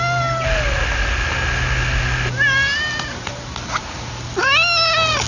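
Brown tabby cat meowing three times, each call drawn out and falling at its end, the last one the longest. A steady hiss runs between the first two meows, and two sharp clicks come after the second.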